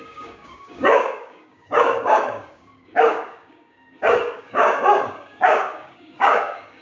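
Dog barking about nine times, starting about a second in, some barks single and some in quick pairs.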